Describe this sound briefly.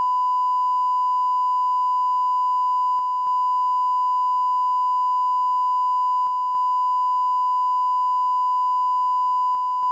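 Steady 1 kHz line-up test tone that goes with colour bars.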